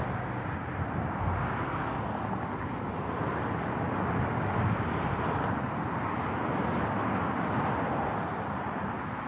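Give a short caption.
Continuous noise of cars and lorries driving at speed on a multi-lane autobahn, tyres and engines swelling and easing as vehicles pass.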